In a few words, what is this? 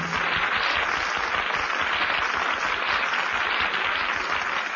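applause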